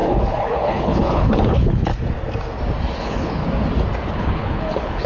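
Pro scooter wheels rolling on concrete, with wind rumbling on the body-mounted GoPro microphone and a sharp clack a little over one and a half seconds in.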